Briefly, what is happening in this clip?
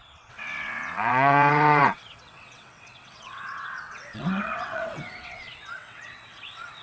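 Cow mooing.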